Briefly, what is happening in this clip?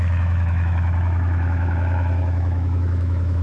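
2018 Dodge Charger R/T Scat Pack's 392 (6.4-litre) Hemi V8 cold-started through its exhaust.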